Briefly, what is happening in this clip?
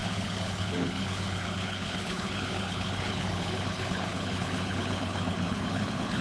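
Class 42 Warship diesel-hydraulic locomotive D832, with twin Maybach diesel engines, pulling away with a passenger train under power.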